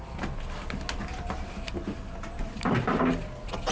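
A house door being handled: latch and handle clicks as it is opened and shut, with a few footsteps, and a louder knock of the door about three seconds in and another sharp click just before the end.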